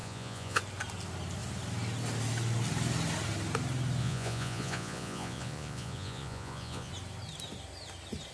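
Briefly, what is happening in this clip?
Chickens clucking in the background, with a few sharp metallic clicks from handling a racing motorcycle muffler's steel canister.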